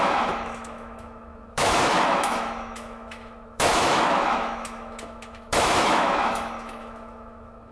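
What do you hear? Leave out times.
HK SFP9 9×19 mm pistol fired in slow, deliberate single shots.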